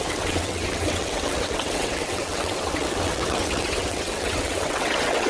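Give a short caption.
Steady rushing outdoor noise with a low rumble and faint scattered ticks.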